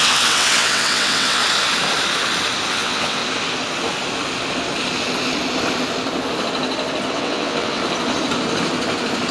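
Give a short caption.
City street traffic.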